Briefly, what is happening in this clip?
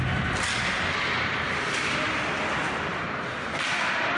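Ice hockey play heard from the bench: about six sharp knocks of puck, sticks and bodies against the boards and ice.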